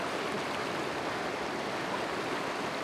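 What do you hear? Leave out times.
River rapids rushing over rocks: a steady, loud flow of water.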